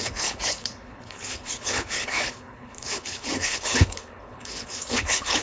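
Kitchen knife cutting lean pork into small cubes on an end-grain wooden chopping board: quick runs of knife strokes hitting the board, broken by a few short pauses, with one heavier thump about three and a half seconds in.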